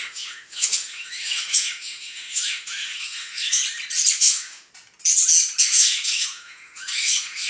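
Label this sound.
budgerigar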